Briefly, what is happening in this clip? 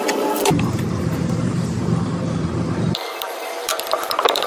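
Hand tools working on a rusty cast-iron gearbox: scattered metal clicks, taps and knocks as a socket wrench undoes bearing-cap bolts and a flat bar pries at the caps.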